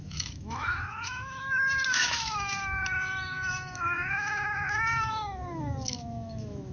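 Domestic ginger cat yowling, a long drawn-out caterwaul in two long calls, the second sliding down in pitch at the end. A few sharp clicks sound over it, the loudest about one and a half seconds in.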